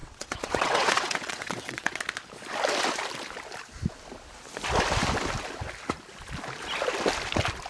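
Wading through shallow marsh water: four sloshing, swishing steps, about one every two seconds.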